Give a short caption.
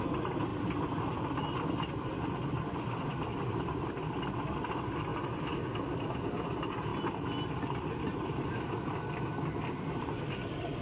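Electric drum poultry plucker running: a steady mechanical noise from its motor and spinning rubber-fingered stainless-steel drum.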